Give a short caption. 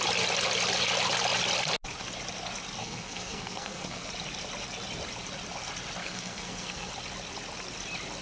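Small garden water fountain trickling steadily.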